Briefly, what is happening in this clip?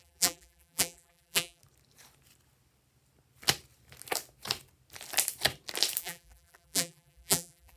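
Glossy slime being stretched, pressed and poked by hand, making irregular sticky pops and crackles, with a couple of brief pauses.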